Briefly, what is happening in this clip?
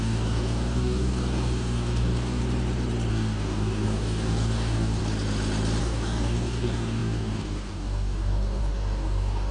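Old ZIL truck's engine running under the load of a bed full of wet sand, heard from inside the cab; its pitch rises and falls repeatedly as the throttle is worked.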